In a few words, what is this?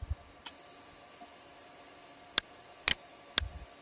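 computer clicks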